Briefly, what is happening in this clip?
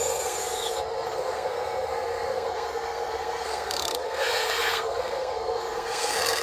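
Small electric gear motors of radio-controlled model excavators whining steadily as the arms and bucket work.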